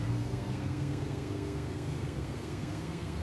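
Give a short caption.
Heavy rain with strong gusting wind, a steady hiss over a deep, shifting rumble.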